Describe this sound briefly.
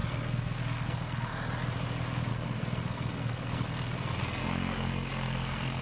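1972 Ski-Doo Elan 250 snowmobile's two-stroke engine running.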